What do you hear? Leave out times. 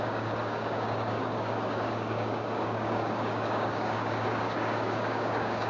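Heavy farm machinery running steadily at constant engine speed: a steady low engine hum under an even mechanical noise.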